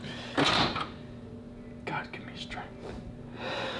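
A hotel gym door's key-card lock and handle being worked: a short, loud clatter about half a second in, then a few faint clicks, over a low steady room hum.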